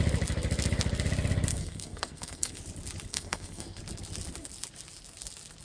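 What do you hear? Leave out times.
Dry grass and pine-needle litter burning on the forest floor, crackling with many small sharp pops.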